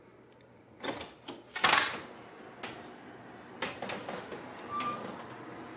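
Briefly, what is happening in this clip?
Wooden door knocking and rattling as cats paw and bat at it through the gap underneath.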